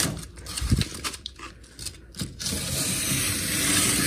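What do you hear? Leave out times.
A Tajima 25 mm snap-off utility knife blade slicing lengthwise through corrugated cardboard: long drawn cuts that make a scratchy, tearing hiss.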